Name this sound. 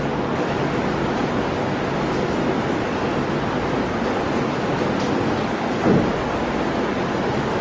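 chalk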